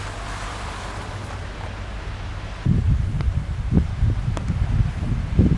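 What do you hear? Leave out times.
Wind buffeting the microphone over a steady low outdoor rumble, in two spells of strong gusts.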